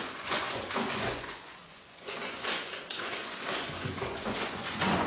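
Rummaging through a packed kitchen cupboard: packets rustling and containers knocking and clinking against each other.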